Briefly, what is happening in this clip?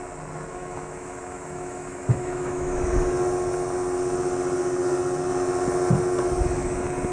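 Chinon DCM-206 image copier taking a picture. A few light clicks come first.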